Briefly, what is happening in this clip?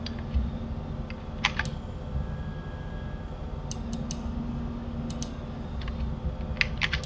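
Scattered clicks of a computer keyboard and mouse, single and in quick pairs, spread irregularly over a steady low hum.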